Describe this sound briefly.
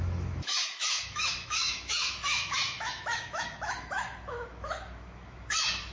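Young monkey calling.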